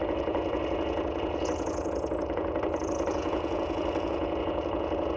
East Austin, Austin, TX, USA - Eva's Desk Fan
Recorded with a pair of JrF contact mics and a Marantz PMD661